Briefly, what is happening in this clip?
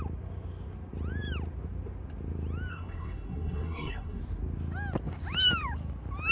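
Newborn kitten mewing.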